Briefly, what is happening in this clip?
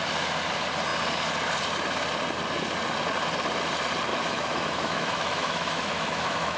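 Super Puma helicopter running on the ground with its main rotor turning: a steady drone of its twin turbine engines and rotor.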